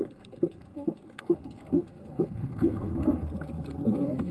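California sea lions calling underwater: a regular train of short, low barks about two a second, joined by several overlapping, wavering calls in the second half.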